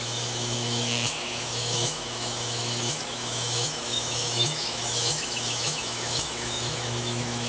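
Mechanical buzzing: a low hum that pulses about once a second under a loud hissing crackle.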